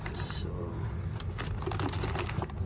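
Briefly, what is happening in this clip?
A hand rummaging through a cardboard box of small RC car parts in plastic bags: a run of irregular small clicks and rustles as bagged parts knock against each other and the box.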